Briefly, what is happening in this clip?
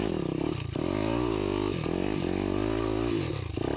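Daytona 190 four-valve pit bike's single-cylinder four-stroke engine running hard under load on a steep hill climb.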